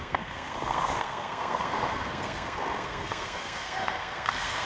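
Hockey skates scraping and carving on the ice as the wearer skates, with air rushing over a helmet-mounted microphone. A few sharp clicks, likely sticks or the puck, cut through the steady noise.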